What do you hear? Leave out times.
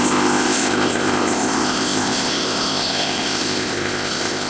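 Side-by-side UTV engine running steadily, heard from inside its cab, with a dirt bike's engine running close alongside.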